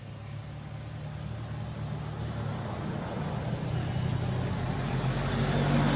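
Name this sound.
vehicle engine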